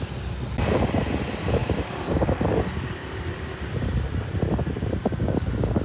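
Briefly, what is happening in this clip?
Road traffic: vehicles passing with a steady low rumble and gusty surges, changing abruptly a few times.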